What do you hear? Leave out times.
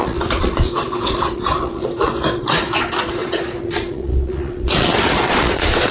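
Small items being handled at close range: scattered light clicks and taps.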